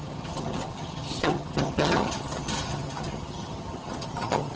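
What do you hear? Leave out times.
Two sharp knocks as a sheet-steel computer case is handled and turned over.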